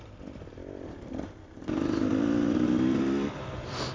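Enduro motorcycle engine running off-road. For the first couple of seconds it is quieter, then it pulls harder and louder for about a second and a half before easing back.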